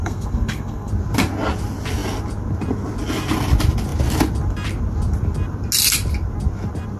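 Box cutter slicing along the packing tape on a cardboard box, with a few sharp clicks, then a short loud scrape about five and a half seconds in as a cardboard flap is pulled open.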